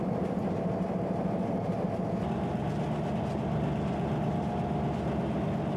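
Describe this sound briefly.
EMD SW1500 switcher locomotive's 12-cylinder diesel engine running steadily, heard close up, with a steady whine over the engine sound.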